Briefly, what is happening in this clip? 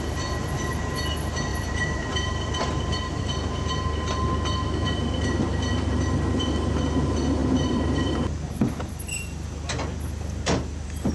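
Narrow-gauge steam train heard from its carriage while running: a steady rumble of wheels on rail with a thin, steady squeal from the wheels.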